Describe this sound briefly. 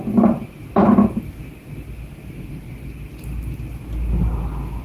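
Silicone spatula spreading a wet, pasty marinade over fish in a glass bowl.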